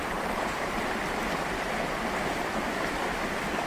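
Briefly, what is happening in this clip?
Stream water rushing and splashing past rocks and a fallen log, a steady, even rush.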